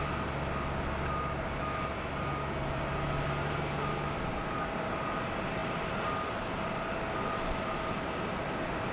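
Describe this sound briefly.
Rolls-Royce Trent XWB jet engines of an Airbus A350-941 running.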